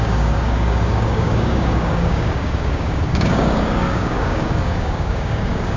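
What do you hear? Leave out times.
Road traffic with a group of motorcycles riding past, over a steady low engine rumble.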